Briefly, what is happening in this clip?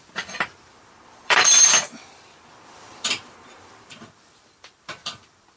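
Metal clinks, knocks and rattles from parts and tools being handled while the drive belt and pulley of a homemade wood lathe are worked on by hand.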